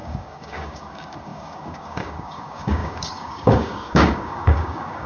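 Footsteps in an empty building: sparse thuds at first, then a steadier run of louder steps about half a second apart from about three and a half seconds in.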